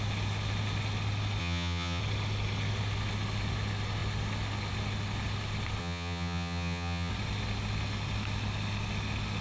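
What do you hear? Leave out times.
Twin Garrett TPE331 turboprop engines and propellers of a CASA NC-212-200 Aviocar heard from inside the cockpit in steady level flight: an even drone with a strong low propeller hum and a faint high whine.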